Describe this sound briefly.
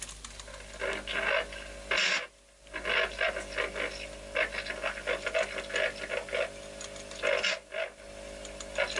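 Walter 101 reel-to-reel tape recorder: several sharp clicks of its control keys.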